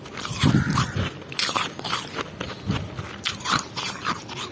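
Freezer frost being bitten and chewed close to the microphone: uneven crisp crunching and crackling, with a heavier bite about half a second in and sharp cracks near one and a half and three and a half seconds in.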